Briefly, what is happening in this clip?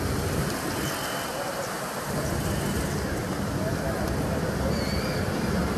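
Outdoor street ambience.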